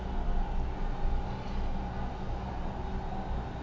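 A steady low rumble with no distinct events.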